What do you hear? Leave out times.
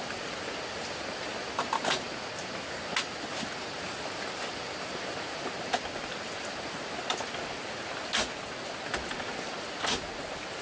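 Scattered sharp clicks and knocks of dry bamboo slats as a woven bamboo shelf panel is pressed and shifted on its bamboo frame, about eight in all.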